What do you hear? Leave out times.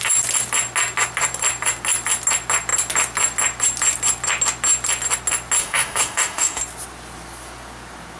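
A hand-held stone worked in quick, light strokes along the edge of a banded obsidian biface, abrading the edge.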